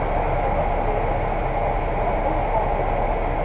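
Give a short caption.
Volvo Super Olympian double-decker bus idling at a standstill, a steady hum heard from inside the upper deck.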